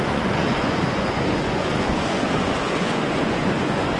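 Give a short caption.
Whitewater rapids rushing and crashing around a kayak, heard up close in the spray.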